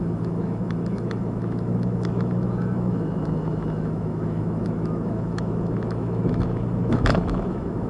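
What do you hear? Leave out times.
Car driving along a road, heard from inside the cabin: a steady engine hum and road noise.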